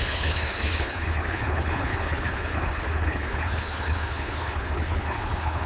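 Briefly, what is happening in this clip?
KiHa 40 series diesel railcar train pulling into the platform and braking to a stop, its diesel engines giving a steady low rumble.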